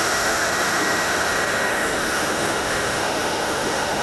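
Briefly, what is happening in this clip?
Hand-held hair dryer running steadily, a rushing airflow with a thin, steady whine.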